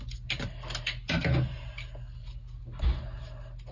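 A few light clicks and knocks of scissors and paper being handled on a wooden tabletop, with a louder knock about one and a half seconds in and a softer one about three seconds in as the scissors are set down on the table.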